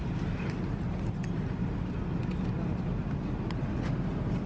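Steady low drone of an Airbus A380 airliner cabin in flight, from engine and airflow noise, with a few faint clicks.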